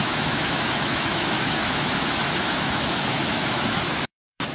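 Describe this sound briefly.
Creek water spilling over low rock ledges in small cascades: a steady rushing hiss.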